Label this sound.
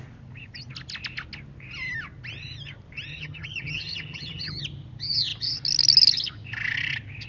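songbird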